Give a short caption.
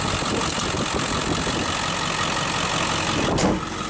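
Ford 7.3L Power Stroke turbo-diesel V8 idling steadily.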